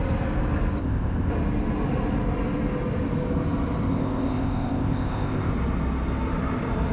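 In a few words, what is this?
spoon stirring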